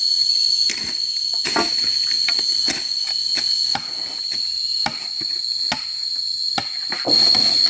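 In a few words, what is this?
chopping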